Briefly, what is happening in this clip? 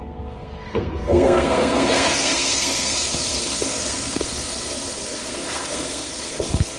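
A commercial wall-hung toilet with a flushometer valve flushes into a clogged drain line.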